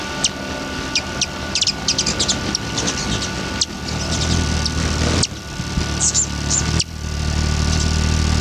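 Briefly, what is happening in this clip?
Hummingbird's wings humming as it hovers at a feeder close to the microphone.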